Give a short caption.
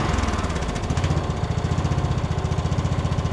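Toro LX460 lawn tractor's 20 hp Kohler Courage engine running steadily under way, just after a drive-pulley swap.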